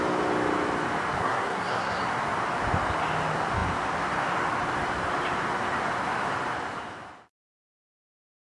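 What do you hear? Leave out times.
Steady background hiss of ambient noise.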